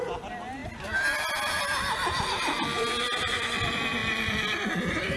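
A horse whinnying loudly in one long call of about four seconds, starting about a second in, with hoofbeats clip-clopping on the road.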